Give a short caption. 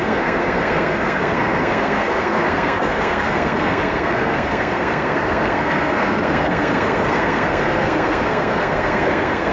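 A freight train passing close by.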